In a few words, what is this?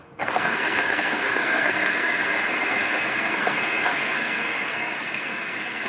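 food processor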